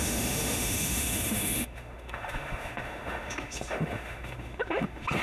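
A steady hiss for about two seconds that cuts off suddenly, then short squeaks and rubs of an inflatable vinyl dolphin being handled and tied with rope, the loudest squeak about five seconds in.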